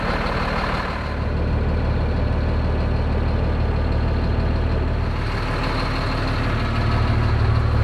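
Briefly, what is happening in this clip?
Diesel engine of a 2006 Freightliner M2 hauler truck idling steadily.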